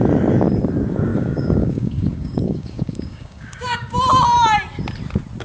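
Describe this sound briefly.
Chestnut horse cantering on a soft arena surface, with a run of muffled hoofbeats.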